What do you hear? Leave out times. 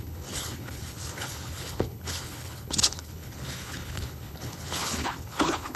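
Cardboard packaging of an Apple Watch Ultra being opened by hand: flaps rubbing and scraping, an inner box sliding out.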